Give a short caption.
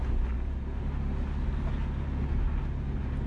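2021 Ford Bronco engine running at low crawling speed, a steady low rumble, with scattered knocks as the truck climbs over rock.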